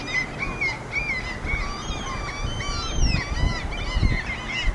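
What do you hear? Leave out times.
A chorus of many small birds singing and chirping at once from the surrounding trees, over low gusts of wind buffeting the microphone.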